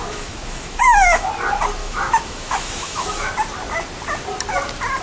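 Young bulldog puppies whimpering with small high squeaks. One louder whine about a second in drops in pitch.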